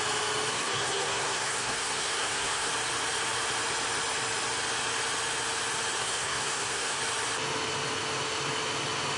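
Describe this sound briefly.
Belt grinder running with a steel knife blade held against the belt to grind its bevels: a loud, steady grinding hiss over the motor's hum.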